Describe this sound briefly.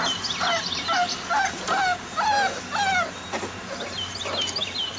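A litter of boxer puppies whimpering and yelping.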